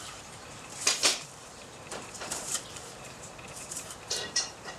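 Kitchen knife cutting on a wooden cutting board: a few separate cuts, the loudest pair about a second in, then scattered lighter strokes.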